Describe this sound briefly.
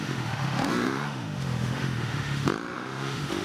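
Dirt bike engine being ridden hard, revving up and dropping back again and again.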